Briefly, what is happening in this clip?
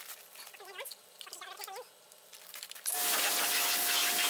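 An electric cleaning machine running steadily on the van's bodywork, a motor hum over a rushing, rubbing noise.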